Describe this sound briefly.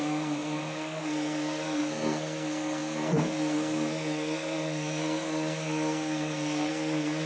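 Uneeda 5-inch EKASAND random orbital electric sander running steadily on a wooden door panel with its dust extraction hooked up.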